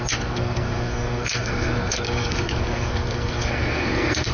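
Scattered sharp clicks of small metal carburetor parts being handled during reassembly: about five in all, the loudest about one and a half seconds in, with a quick pair near the end.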